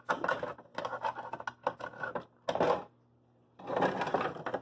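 Fingerboard (miniature finger skateboard) rolling and scraping along toy skatepark ramps, with sharp clacks of the deck hitting the surface; the loudest clack comes about two and a half seconds in, after which the rolling starts again.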